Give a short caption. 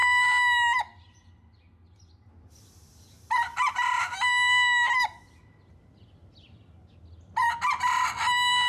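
A white broiler-type rooster crowing.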